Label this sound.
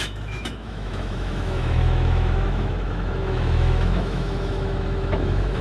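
excavator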